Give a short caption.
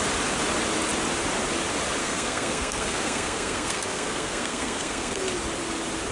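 A steady, even hiss with a few faint ticks.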